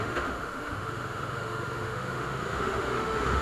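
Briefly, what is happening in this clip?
Bajaj Dominar 400's single-cylinder engine running steadily at cruising speed, heard from the bike itself and mixed with wind and tyre noise.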